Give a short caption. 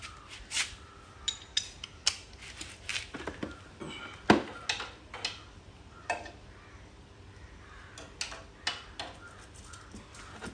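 Scattered metallic clinks and knocks of a 17 mm socket tool against the engine underside and a metal oil-drain pan as the oil drain nut of a Yamaha RX 100 is worked loose.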